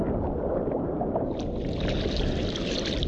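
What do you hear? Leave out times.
Wind and water noise with a heavy low rumble of wind on the microphone.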